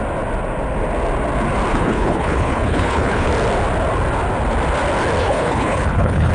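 Military fighter jet's engines during a display pass, a loud, steady rumble with no break.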